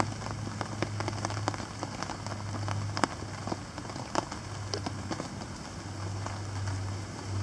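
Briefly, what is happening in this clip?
Heavy rain falling on a tarp, a steady patter with many sharp single drop strikes.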